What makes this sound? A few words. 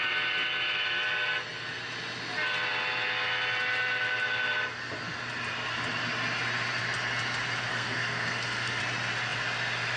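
locomotive horn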